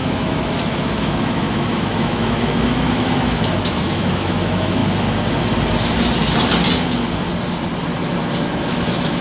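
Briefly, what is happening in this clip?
Scania OmniCity city bus heard from inside the cabin while it drives: a steady low drone from the engine and drivetrain with road noise, and a faint whine that comes and goes. Short rattles and knocks from the body and fittings come a few times.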